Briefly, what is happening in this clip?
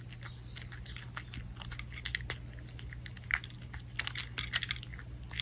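A cat chewing and crunching dry kibble mixed with wet canned food: faint, irregular crunches and clicks.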